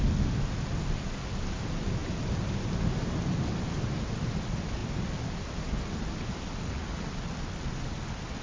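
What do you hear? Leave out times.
Thunderstorm: steady rain with rolling thunder.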